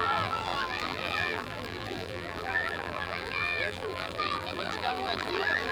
Cichowo - at the beach of Cichowo lake
(binaural) sounds from around the beach and patches of grass at the Cichowo lake.